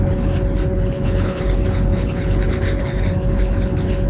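Pencil scratching on sketchbook paper in many short, quick strokes as a drawing is sketched. A faint steady hum sits underneath.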